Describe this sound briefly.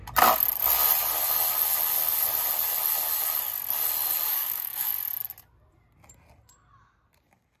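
Cordless power driver spinning Torx bolts out of an automatic transmission pan.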